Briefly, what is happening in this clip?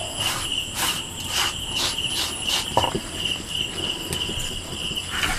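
Cricket chirping with a steady high trill throughout. Over it come scattered clicks and scraping from a stone slab and hand stone crushing seeds.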